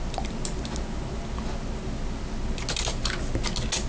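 Computer keyboard keys being pressed while editing code: a few scattered clicks, then a quick run of keystrokes about three seconds in, over a faint steady hum.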